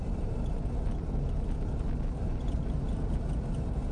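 Car driving over a wet cobblestone street, heard from inside the cabin: a steady low rumble of engine and tyres.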